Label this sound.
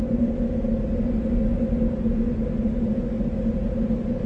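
drone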